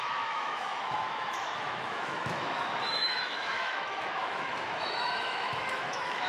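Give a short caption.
Volleyball being played indoors in a large, echoing hall: balls struck and bouncing on the hard court, sneakers squeaking, and players and spectators calling out and cheering over a steady din of voices.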